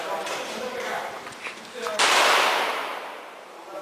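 A single rifle shot about two seconds in, very loud and sudden, followed by a long echo fading away over a second and a half under the range's concrete roof.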